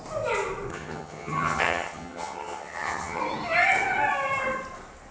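Children's high voices making wordless, sliding calls in imitation of animals, in a large room.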